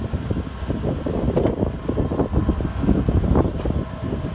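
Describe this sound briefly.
Wheeled excavator's diesel engine running with a steady hydraulic whine as it digs and lifts soil with its bucket.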